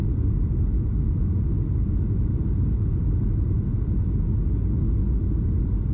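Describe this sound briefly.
Cabin noise inside a Boeing 737-800 landing: a steady low rumble of engines and airflow as the airliner comes in on final, touches down and rolls out along the runway.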